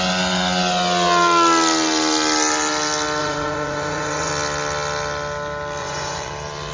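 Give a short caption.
O.S. Gemini 160 twin-cylinder four-stroke model-airplane engine running at full throttle in flight, with its propeller buzzing.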